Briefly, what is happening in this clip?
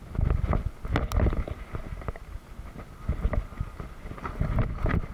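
Mountain bike rattling and knocking as it rides down a bumpy dirt trail.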